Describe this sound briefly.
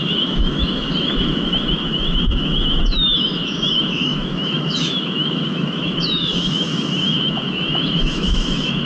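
A spring chorus of frogs calling: a steady high trill.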